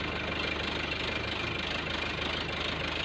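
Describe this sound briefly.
Fiat 640 tractor's four-cylinder diesel engine running steadily at low speed.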